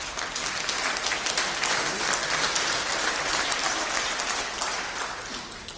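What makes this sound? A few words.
audience applause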